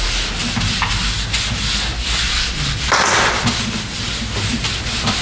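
A whiteboard being wiped with an eraser: a run of rubbing strokes across the board, with one short, louder swipe a little past halfway.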